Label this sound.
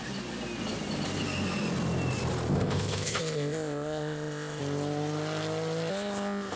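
rally car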